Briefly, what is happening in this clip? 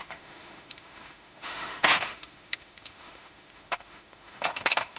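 Metal clinking and rattling as a tripod of metal rods joined by a ring is spread open and an iron fire pan is fitted onto it. The clinks are irregular and scattered throughout.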